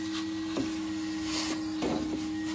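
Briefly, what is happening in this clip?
Henry canister vacuum cleaner running steadily with a low hum while its wand sucks lint out of a tumble dryer's plastic base. A few light knocks and clicks come over it as the wand works around the base.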